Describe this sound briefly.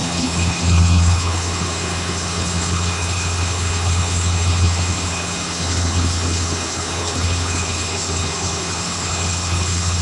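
Electric car polisher with a small foam pad, set to speed 4, running steadily on black paint to buff out holograms: a steady motor hum with a high whine.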